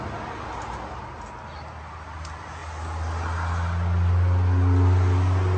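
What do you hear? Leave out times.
Traffic noise.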